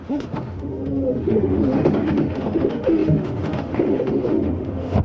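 Many domestic pigeons cooing at once, a dense overlapping chorus of low warbling coos in a small loft.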